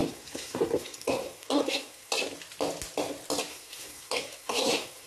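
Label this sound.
stir-frying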